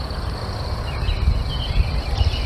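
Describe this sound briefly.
Outdoor ambience: a steady high insect trill over a low rumble of wind or flowing water.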